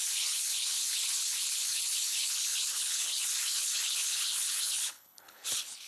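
Fine sharpening stone being rubbed back and forth on kerosene-wetted 240-grit wet-and-dry paper over a glass sheet, to flatten the stone's face: a steady gritty scraping hiss. It stops about five seconds in, a light knock follows, and the scraping starts again at the very end.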